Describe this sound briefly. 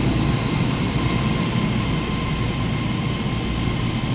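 Taiwan Railways EMU3000 electric multiple unit pulling into an underground platform. Its rumble builds as it approaches.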